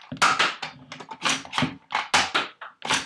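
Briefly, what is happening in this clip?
Nerf N-Strike Elite Spectre Rev-5 dart blaster being primed and fired over and over in quick succession.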